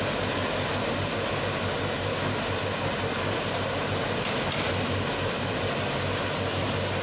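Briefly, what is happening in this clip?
JingGong JG100S wheeled excavator's diesel engine running steadily under working load. A few sharp knocks stand out.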